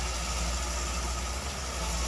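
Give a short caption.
Long-reach excavator's diesel engine running steadily with a low drone.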